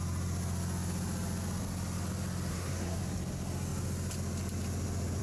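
A fishing boat's onboard engine running steadily with a constant low hum, with a couple of faint clicks near the end.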